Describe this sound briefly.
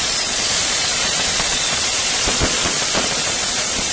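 A heap of category 1 and 2 consumer fireworks going off on the ground. It starts with scattered rapid firecracker bangs.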